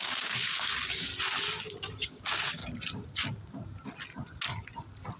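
Dry fallen leaves crunching and rustling under footsteps through leaf litter: a dense run of crunching, then a few separate crunches in the second half.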